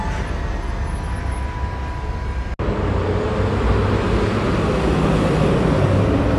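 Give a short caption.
Heavy diesel trucks driving past one after another, among them a front-loader garbage truck and a tanker semi: a low engine rumble with tyre and road noise that swells and fades as each one passes. The sound breaks off abruptly a few times.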